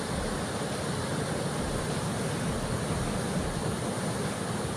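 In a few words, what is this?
ocean waves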